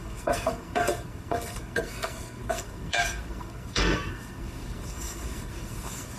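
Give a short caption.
Metal pan and utensil clattering while the fat is strained off browned ground beef.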